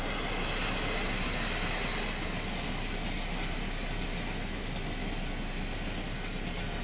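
Freight train of covered hopper wagons hauled by the E317 electric locomotive rolling past close by: a steady rumble and rattle of steel wheels on the rails.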